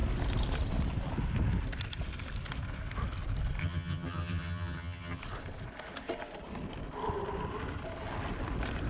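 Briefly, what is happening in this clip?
Wind buffeting the camera microphone on a fast mountain-bike descent, with the tyres crunching over loose gravel and stones and the bike rattling in many small sharp clicks.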